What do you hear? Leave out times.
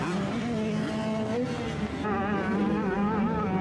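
Motocross dirt bike engines revving hard, their pitch rising and falling quickly as the throttle is worked on a climb, with more than one bike running at once.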